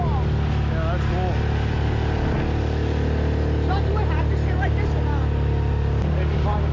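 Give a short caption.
Outboard motor driving a small inflatable boat at speed, running steadily at a constant pitch.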